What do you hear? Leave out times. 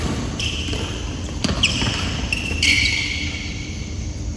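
Badminton rackets hitting a shuttlecock again and again in rallies, with shoes squeaking on the court floor.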